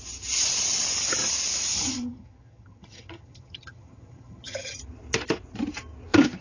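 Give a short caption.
Rice being washed in a pot.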